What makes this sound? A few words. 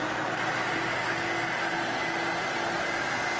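carpet extractor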